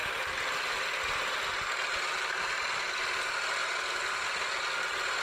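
Vertical milling machine running steadily, the end mill taking a light pass of a few thousandths while the table is fed by hand.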